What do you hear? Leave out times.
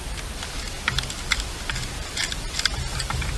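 Knife slicing through a reflector-oven pizza's crisp crust on a wooden canoe paddle: faint crackling clicks in three short runs.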